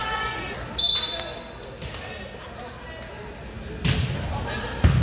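A volleyball referee's whistle gives one short, high blast in an echoing gym. About three seconds later a volleyball makes two loud thumps about a second apart. Voices of players and spectators are heard around it.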